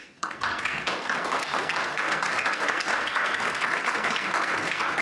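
Audience applauding, starting about half a second in and quickly building to full, steady clapping.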